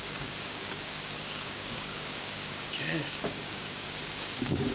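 Steady hiss of the recording's background noise, with a few short bits of a man's voice about halfway through and again near the end.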